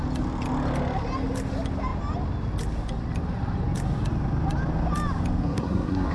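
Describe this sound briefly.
Steady wind rush and engine rumble of a motorcycle riding in traffic, buffeting the microphone. Short voices call out a few times.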